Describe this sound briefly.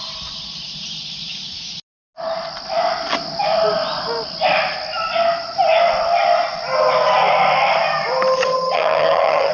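Hounds baying on a rabbit's trail.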